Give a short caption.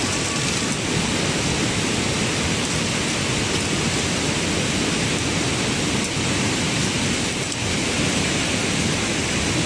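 Steady rushing of river water, an even unbroken hiss.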